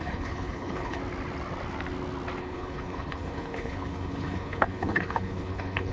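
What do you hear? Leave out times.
Small forest waterfall rushing steadily, with a low steady hum underneath.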